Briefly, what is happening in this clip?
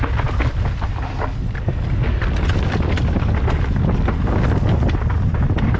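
Wind buffeting a GoPro's microphone in a steady low rumble while a mountain bike descends a rocky dirt trail, with frequent rattles and knocks from the tyres, chain and frame over stones and ruts.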